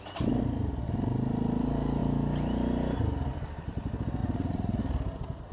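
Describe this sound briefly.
A Viar Cross X 200 ES motorcycle's single-cylinder engine pulls away and accelerates.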